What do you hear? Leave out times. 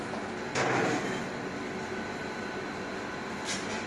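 Irregular sharp knocks of a chef's knife cracking through raw lobster shells onto a plastic cutting board, about ten in all.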